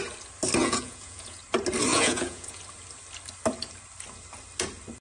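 Metal spoon stirring chicken pieces coated in yogurt and tikka masala in an aluminium pot: wet scraping strokes with several sharp clinks of the spoon against the pot. The sound cuts off abruptly about five seconds in.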